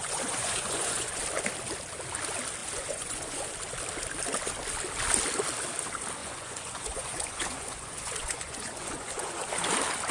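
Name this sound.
waves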